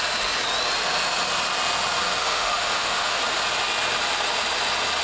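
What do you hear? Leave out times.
Power drill spinning a grinding stone in the centre hole of a metal washer clamped in a vise, grinding the hole out to fit over an exhaust pipe.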